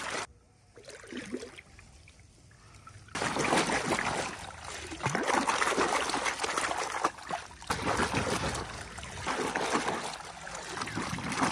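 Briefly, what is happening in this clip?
Muddy water splashing and sloshing as plastic toy vehicles are swished through it by hand.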